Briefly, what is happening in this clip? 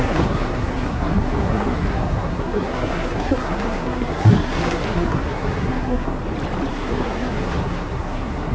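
Steady rush of wind and waves out on the water.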